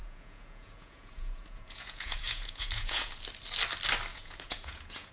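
A trading-card pack wrapper being torn open and crinkled, a dense run of crackling from about two seconds in that dies away about four and a half seconds in.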